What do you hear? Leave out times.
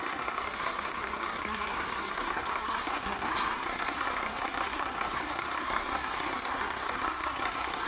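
Diesel engine of an American Eagle motorhome running steadily as the coach rolls slowly along railway flatcars.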